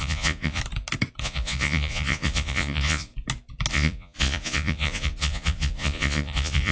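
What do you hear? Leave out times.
Continuous fast typing on a stock Machenike K500F mechanical keyboard with translucent polycarbonate OEM-profile keycaps: a dense stream of key strokes.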